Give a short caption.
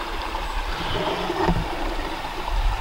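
Steady rushing of a small stream.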